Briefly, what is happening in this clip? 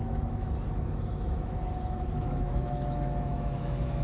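MAZ-103 city bus under way, heard from inside.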